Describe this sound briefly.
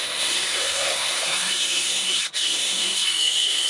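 Hand-held power drill boring into a laminated plywood handle.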